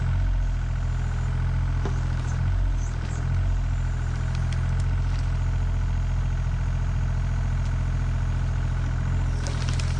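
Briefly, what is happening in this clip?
Takeuchi TB235-2 mini excavator's diesel engine running steadily while the bucket digs around a tree stump, with a few short knocks and crackles from the bucket working at the stump and roots.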